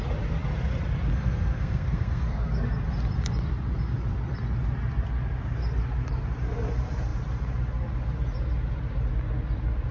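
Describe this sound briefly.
A diesel truck engine idling, a steady low rumble that does not rise or fall.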